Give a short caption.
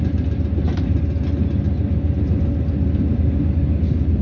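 BB 60000 diesel locomotive running steadily along the track, heard from its cab: a continuous engine drone with rumble from the running gear.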